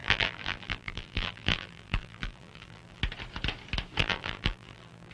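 Paper being handled: a run of short, irregular crackles and rustles as a folded message is opened and unfolded.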